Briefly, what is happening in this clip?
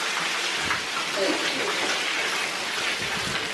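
Water running steadily through a concrete drainage tunnel: a continuous rushing hiss.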